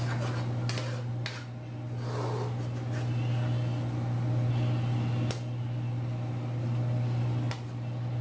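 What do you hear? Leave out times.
Metal spoon scraping and tapping against an aluminium frying pan as scrambled egg and sardines are stirred.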